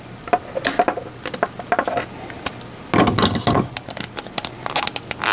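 Plastic clicks and knocks from Loc-Line segmented hose and its assembly pliers being handled, with scattered single clicks and a quick run of clicks about three seconds in.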